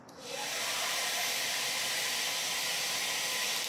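Handheld corded hair dryer blowing: switched on about half a second in and cut off just before the end, a steady high hiss with a faint whine under it.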